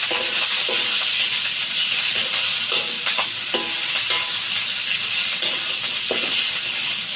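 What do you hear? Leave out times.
Vegetables sizzling as they stir-fry in a wok, with the scrape and knock of a wooden spatula against the pan every so often.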